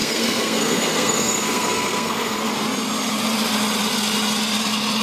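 Homemade minibike's turboshaft engine running, a steady turbine whine over loud rushing noise.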